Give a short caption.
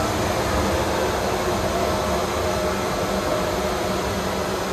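AC Horn Bauer 322 dry nut roaster running with its gas burner lit.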